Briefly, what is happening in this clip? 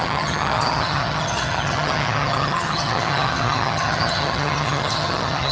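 Basketball game play in a gym: the ball dribbling on the court under a steady din of spectators, with many short high squeaks throughout.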